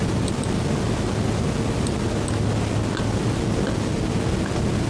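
Several short computer-mouse clicks, spaced irregularly, over a steady low room hum.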